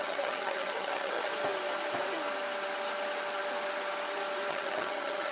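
Distant aerial fireworks shells bursting, heard as a few faint thuds over a steady high-pitched drone.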